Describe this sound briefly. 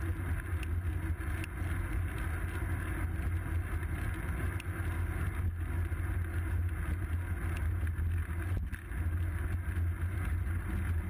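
Steady, loud low rumble of wind buffeting and road vibration picked up by a seat-post-mounted GoPro Hero 2 on a moving road bicycle.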